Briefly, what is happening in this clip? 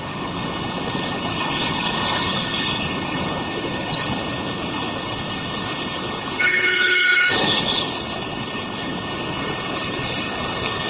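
Steady urban traffic noise with vehicle horns honking over it.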